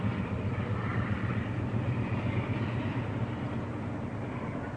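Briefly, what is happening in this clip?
NSW 36 class steam locomotive 3642 and its train running along the far riverbank.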